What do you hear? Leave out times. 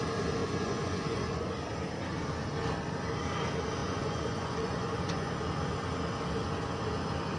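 Hose-fed gas torch burning steadily with a rushing hiss as it heats copper pipe and brass fittings for soldering.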